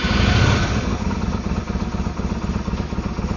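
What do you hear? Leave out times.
Yamaha Virago 125's small air-cooled V-twin: a few faint clicks.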